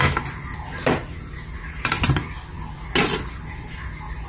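Metal kitchen tongs clacking against a baking pan and a ceramic plate while pork ribs are lifted across: a sharp clack just after the start, another about a second in, then lighter clicks around two and three seconds in.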